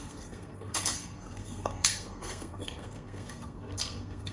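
Eating sounds from people eating with their hands: chewing and hands working food on plates. There are short sharp clicks or smacks about one, two and four seconds in.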